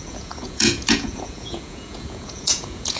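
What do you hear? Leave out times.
A child slurping and chewing stir-fried noodles close to the microphone.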